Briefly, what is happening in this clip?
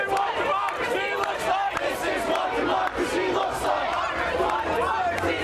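A large crowd of protesters shouting and chanting together, many voices at once.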